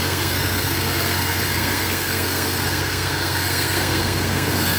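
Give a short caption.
Homemade band sawmill running steadily: a loud, even machine hum with a constant hiss over it.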